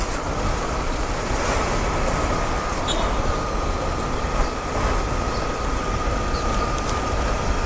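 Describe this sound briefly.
Wind rushing over the microphone of a moving motorcycle, with the engine running steadily underneath and a faint steady whine.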